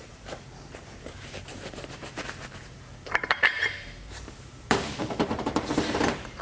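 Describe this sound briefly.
Metal parts of a snowmobile primary (drive) clutch clinking and scraping as they are lifted off the shaft by hand and set down, in a series of separate clanks and short scrapes.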